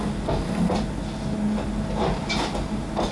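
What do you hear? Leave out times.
Plastic bottles and a jug of detailing liquid being handled: scattered light clicks and knocks, over a faint steady hum.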